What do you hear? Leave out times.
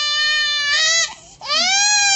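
Young baby crying during a vaccination.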